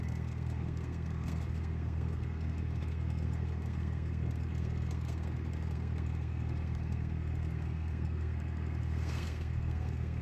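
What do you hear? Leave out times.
Steady low rumble of engine and road noise from a motor vehicle driving at speed, heard from inside its cabin.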